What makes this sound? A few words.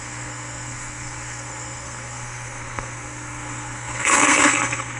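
mains hum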